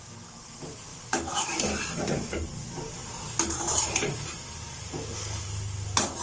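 Metal spatula stirring vegetables in a steel kadhai: a few separate scraping strokes with light clinks against the pan, over a soft sizzle.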